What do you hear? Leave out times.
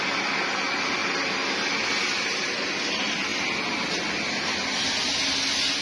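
Steady workshop machinery hum with a few sharp clicks.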